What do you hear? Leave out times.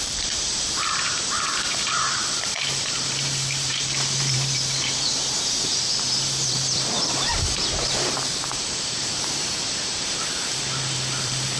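Woodland ambience.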